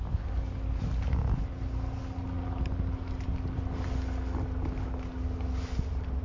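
Wind buffeting the microphone, heard as a steady low rumble, with a faint steady hum underneath.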